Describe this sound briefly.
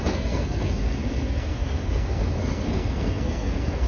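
Freight train of covered hopper and tank cars rolling past close by: a steady rumble of steel wheels on the rails, with a few sharp clicks scattered through it.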